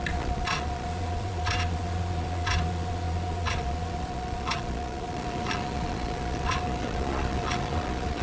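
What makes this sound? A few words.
clock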